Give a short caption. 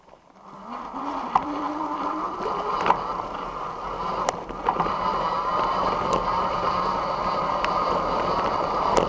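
Voltbike Yukon 750 fat-tire electric bike rolling downhill on a gravel road.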